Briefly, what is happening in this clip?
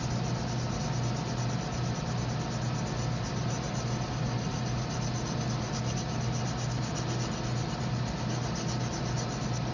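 Wax crayon scribbling back and forth on paper, a faint continuous scratchy rubbing, over a low steady hum.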